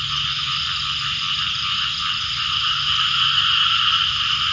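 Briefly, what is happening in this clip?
Dense chorus of many frogs calling, a steady unbroken din with no single call standing out.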